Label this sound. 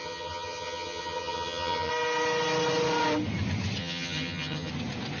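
train horn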